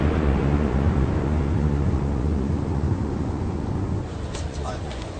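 A low, dense rumble that slowly fades, with a few faint clicks near the end.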